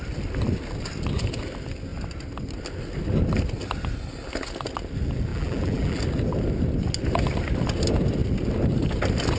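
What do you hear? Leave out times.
Wind buffeting an action camera's microphone over the sound of a mountain bike rolling fast down a dry dirt singletrack, with many short clicks and rattles from the bike as it goes over bumps.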